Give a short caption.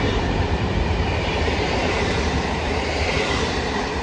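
PKP Intercity passenger coaches rolling past on the platform track, their wheels running on the rails with a low rumble.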